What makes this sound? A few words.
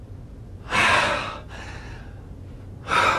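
breathing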